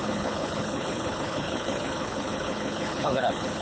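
Steady hum of a vehicle engine idling, holding an even level throughout.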